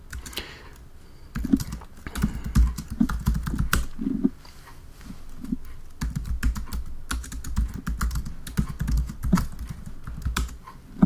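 Typing on a computer keyboard: irregular runs of key clicks as a terminal command is typed and, after a typo, typed again.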